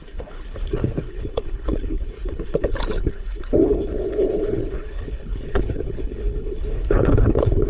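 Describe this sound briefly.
Muffled underwater noise of a freediver swimming, heard through an action camera's waterproof housing: scattered clicks and knocks.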